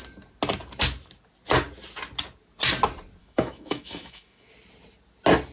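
Sharp plastic clicks and knocks, about eight spread irregularly, from a mains plug being pulled out of a white plastic eight-socket power strip and the strip being handled on a wooden tabletop. There is a gap of about a second before the last knock.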